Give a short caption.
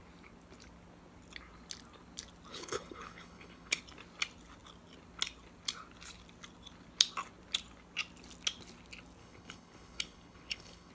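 Close-up eating sounds of a person eating rice by hand: chewing.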